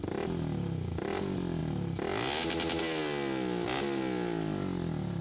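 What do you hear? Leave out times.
Yamaha YZF-R15's single-cylinder engine running through an aftermarket Akrapovic GP Lorenzo slip-on exhaust.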